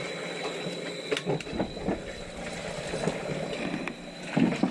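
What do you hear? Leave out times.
Shipboard machinery on a commercial fishing boat.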